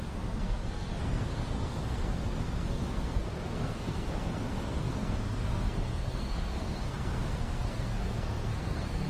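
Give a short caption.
Wind rushing over an action camera's microphone while cycling: a steady low rumbling hiss.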